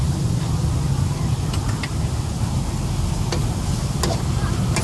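Metal spatula clicking and scraping against a steel wok as vegetables and meat are stir-fried, the clicks coming a few at a time and more often in the second half. A steady low rumble runs underneath.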